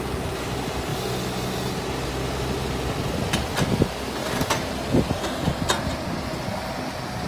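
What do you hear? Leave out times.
JCB 18Z-1 mini excavator's diesel engine running steadily under hydraulic load as the machine tracks and works its boom and arm, the engine and hydraulic tone shifting as the load changes.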